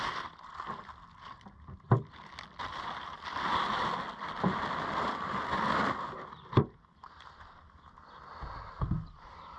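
Plastic bags rustling and crinkling as burley is pulled out of a cooler, with two sharp knocks and a dull thump near the end.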